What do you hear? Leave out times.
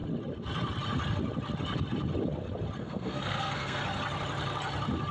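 A John Deere tractor's diesel engine runs steadily under load, pulling a two-bottom mouldboard plough through the soil.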